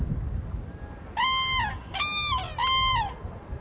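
Common cranes calling: three loud trumpeting calls in quick succession, starting about one and a half seconds in, each a clear level note that dips at its end.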